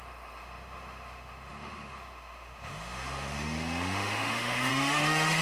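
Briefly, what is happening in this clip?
Jeep Wrangler's engine running low.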